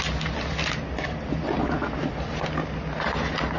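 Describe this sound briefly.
Rustling, scraping and knocks of a styrofoam ice cream cake box and its plastic packaging being handled, over a low steady hum.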